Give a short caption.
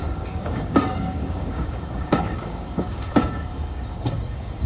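Heritage railway train rolling slowly.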